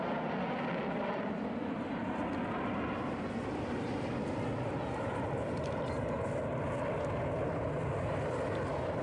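BAE Hawk T1 jets of the Red Arrows flying overhead as a formation, their engines making a loud, steady jet noise whose pitch shifts slowly as the aircraft pass.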